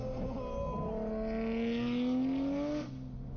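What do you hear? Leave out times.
Car engine accelerating hard, heard from inside the cabin.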